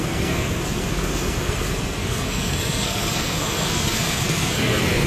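Steady rumble of road traffic, with cars and motorcycles passing on a busy street.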